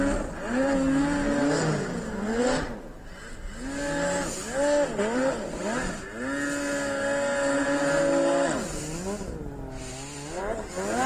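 Two-stroke mountain snowmobile engine revving up and down in short throttle blips, holding a steady high rev for a few seconds past the middle, then backing off and running quieter with more blips near the end.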